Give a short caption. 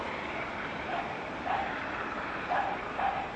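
Rail noise and rumble of a Blue Pullman train hauled by a Class 47 diesel locomotive passing and drawing away, fading steadily.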